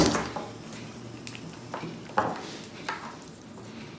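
A sharp knock of a hard object set down on a wooden desk about a third of half a second in, followed by a few lighter clicks and taps of small parts being handled.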